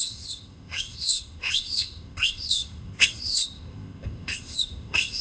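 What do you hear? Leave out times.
Caged baby monkey screaming over and over.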